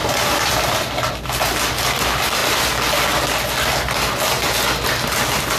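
Frozen mango pieces poured from a plastic bag into a portable blender jar, dropping in with light, irregular clattering taps.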